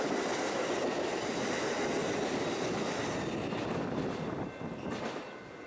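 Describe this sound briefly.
Amtrak P42DC diesel locomotives leading the California Zephyr past at speed, blowing the horn as they go by: its pitch drops.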